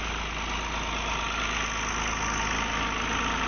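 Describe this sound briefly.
New Holland 480S tractor's diesel engine running steadily, powering two belt-driven tubewell pumps through its pulley.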